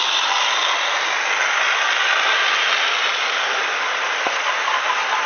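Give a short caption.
O gauge model trains running on garden railway track: a steady metallic rattle of wheels over the rails.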